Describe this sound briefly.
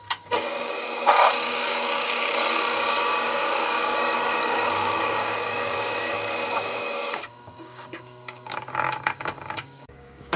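Metal lathe running, its cutting tool turning and boring aluminum stock: a steady machine whine with a hiss of cutting.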